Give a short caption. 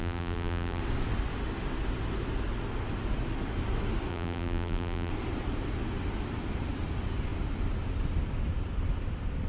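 Suzuki Cappuccino's 657cc turbocharged three-cylinder engine pulling the car up to speed with the roof off.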